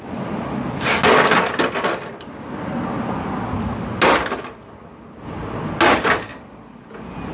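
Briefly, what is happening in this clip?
Sledgehammer blows smashing a broken Keurig coffee maker on asphalt.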